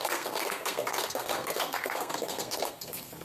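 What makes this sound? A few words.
audience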